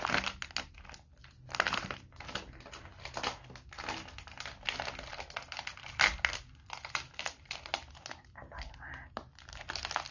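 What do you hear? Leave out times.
Plastic ice cream bar wrapper being crinkled and torn open by hand, a dense run of crackles in clusters with short pauses.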